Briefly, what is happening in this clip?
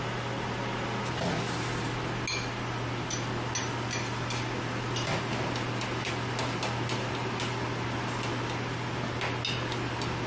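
Sharp clinks and taps of metal utensils against stainless steel bowls and plates, some ringing briefly, over a steady low hum.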